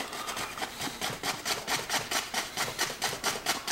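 A dry 2-inch paintbrush tapping lightly and steadily on an oil-painted canvas, about five soft taps a second, diffusing the paint at the base of a mountain.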